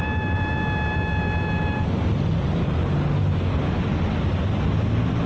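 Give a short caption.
A bugle sounds the tail of a lower note.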